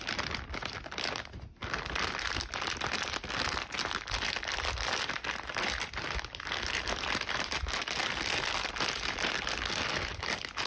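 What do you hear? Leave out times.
A plastic Ziploc bag crinkling as cut cucumber is put in and the bag is handled.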